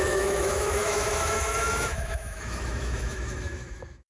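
Electric pit bike riding: a steady motor whine over low rumble, fading gradually and dying away at the end.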